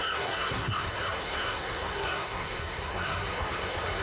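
Gulls calling in a rapid series of short, high, arched notes, several a second, thinning out after about two seconds, over a steady low rumble of wind and surf. A single thump comes just under a second in.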